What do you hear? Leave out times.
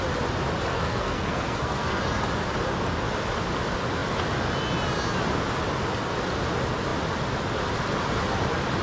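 Steady rushing of a fast-flowing river, even throughout, with faint voices calling over it now and then.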